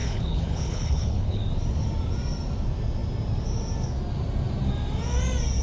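Three-inch toothpick FPV quadcopter flying, its brushless motors and propellers giving a high whine that rises and falls in pitch with the throttle.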